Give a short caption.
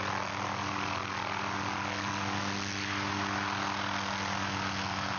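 An MD 500-series light helicopter running close by, coming down from just above the treetops to sit on the grass.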